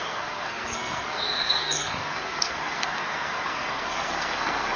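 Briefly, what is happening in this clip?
Small garden songbirds chirping and calling: many short, high notes scattered irregularly, a few sharper and louder ones standing out, over a faint steady background hum.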